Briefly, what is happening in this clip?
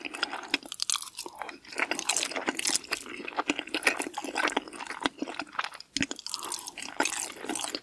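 Close-miked chewing of forkfuls of pesto pasta: steady wet mouth sounds with many small sharp clicks and smacks.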